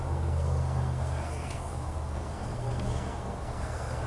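Idling vehicle engine: a steady low hum that swells slightly in the first second.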